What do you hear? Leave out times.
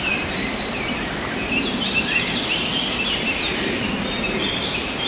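Songbirds singing in short, repeated warbling phrases from the tree canopy, among them a Eurasian golden oriole (wilga), the bird in view.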